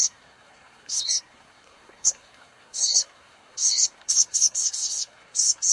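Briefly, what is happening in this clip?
Olive-backed sunbird (sogok ontong) chattering: sharp high-pitched chips.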